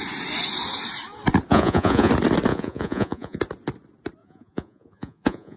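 About a hundred firework rockets fire at once with a steady rushing hiss. Under one and a half seconds in, they break into a dense crackle of bangs as they burst, which thins to a few scattered pops near the end.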